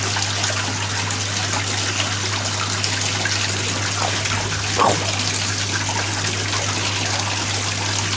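Steady trickle of running water with a low, steady hum beneath it. About four and a half seconds in comes one short call that falls in pitch.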